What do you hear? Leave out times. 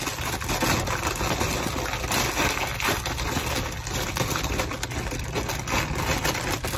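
Clear plastic packaging crinkling and rustling as an accessory packet is opened and the bagged items inside are handled, with many small crackles.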